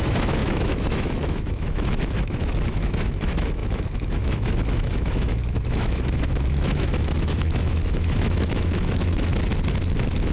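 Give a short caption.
Pitts S2B biplane's six-cylinder Lycoming engine and propeller running steadily at taxi, a loud low drone with wind buffeting the tail-mounted microphone.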